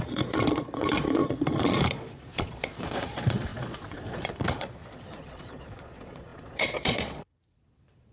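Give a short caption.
Metal clinks and knocks of a stainless-steel pressure cooker lid being handled.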